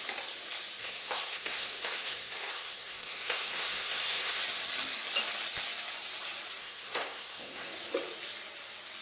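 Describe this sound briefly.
Chopped onion and green chillies tipped into hot oil in a steel kadai.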